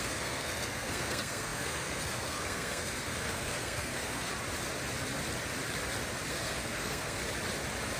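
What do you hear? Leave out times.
Water fountain running: a steady splash of falling water.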